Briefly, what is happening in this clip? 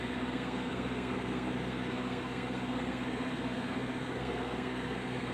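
Diesel generator set in a soundproof canopy running steadily just after starting, an even engine hum that does not change.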